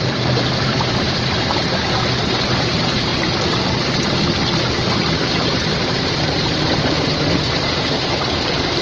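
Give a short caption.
Small garden-pond waterfall trickling and splashing steadily into a koi pond.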